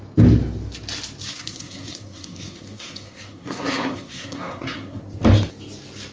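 Two dull thumps about five seconds apart, with soft rustling and handling noise between them, as a cake on a turntable is turned and a piping bag is worked.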